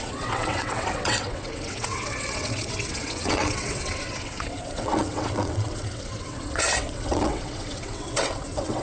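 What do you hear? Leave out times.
Thick onion-tomato masala gravy bubbling in a kadai as it cooks down until the oil separates.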